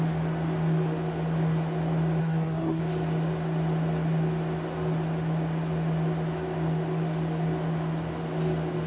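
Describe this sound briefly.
Steady low hum with a strong single pitch and a fainter higher tone above it. It runs on unchanged, with a few faint ticks now and then.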